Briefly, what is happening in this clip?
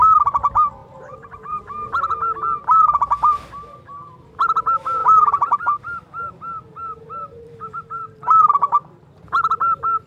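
Zebra dove (perkutut) singing.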